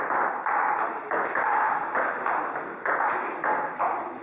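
Table tennis rally: the ball clicking back and forth off the bats and the table, about two hits a second, each click echoing briefly.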